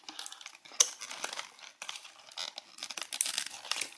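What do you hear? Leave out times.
Cardboard box packaging handled and pulled apart by hand: irregular rustling, scraping and crinkling of paperboard flaps and inserts.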